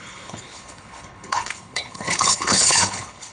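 Metal tools and pump parts clinking and knocking against each other during hands-on work on a water pump motor: a few separate sharp clinks, then a quicker cluster near the end.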